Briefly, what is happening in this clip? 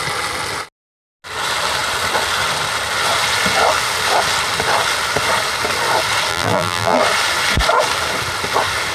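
Onion and spice masala sizzling steadily as it fries in oil in a metal kadai, stirred with a metal spatula that scrapes and clicks against the pan several times. The sizzle breaks off briefly a few times.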